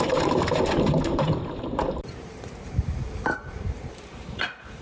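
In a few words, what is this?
balls pouring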